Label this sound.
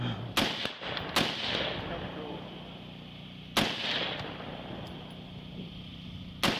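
rifle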